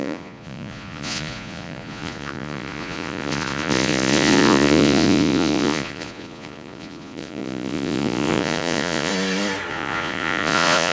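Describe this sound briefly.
Vintage enduro dirt bike engines revving hard as the bikes ride through, the pitch rising and falling again and again with throttle and gear changes.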